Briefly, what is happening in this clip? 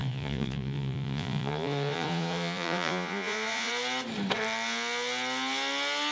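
Kawasaki Z900's 948 cc inline-four running through a Scorpion full exhaust system on a dyno.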